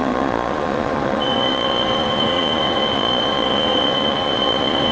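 CNC router spindle running steadily with a small thread mill, milling a quarter-20 thread into a drilled hole with a helical pass. A steady high whine comes in about one and a half seconds in and holds.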